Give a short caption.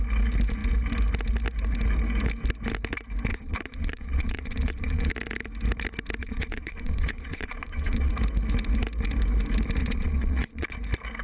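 Mountain bike riding a dirt singletrack, heard through a handlebar-mounted GoPro: loud, steady rumble of wind and vibration on the microphone, with many small jolts and rattles from the bike over the rough trail.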